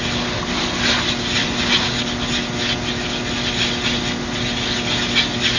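Paintbrush mixing acrylic paint on a palette: soft, irregular scratchy brushing strokes, over a faint steady hum.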